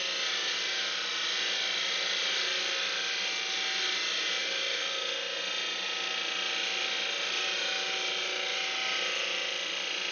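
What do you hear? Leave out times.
Wood lathe running with a steady hum while a spindle gouge cuts the outside of a spinning oak blank, giving a continuous rasping hiss of shavings.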